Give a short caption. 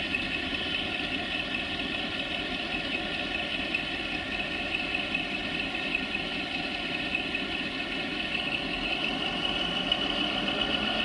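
GM class 64 diesel-electric locomotive's engine running steadily as it moves slowly away.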